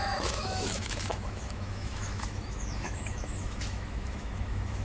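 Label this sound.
rooster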